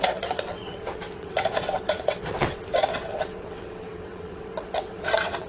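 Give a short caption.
A wooden spoon scraping and knocking against a metal cooking pot in short, irregular bursts, over a steady hum.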